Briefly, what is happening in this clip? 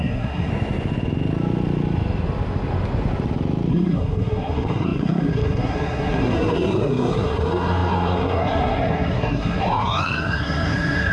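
Road traffic, with scooter and car engines passing.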